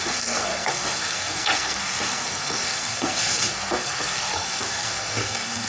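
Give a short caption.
Shredded cabbage, carrot and capsicum sizzling in oil in a non-stick kadai while a plastic spatula stirs and scrapes them, a steady frying hiss.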